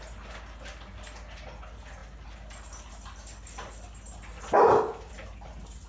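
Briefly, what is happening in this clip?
A dog whining a few times.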